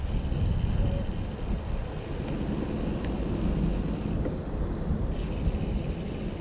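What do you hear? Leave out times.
Wind rushing over the microphone of a moving gravel bike, with tyre noise on the asphalt path beneath.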